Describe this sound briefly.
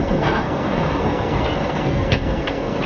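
The 158-year-old steam locomotive FR20 running along the line, heard from its footplate: a steady rumble with rail clatter, and a few sharp clicks.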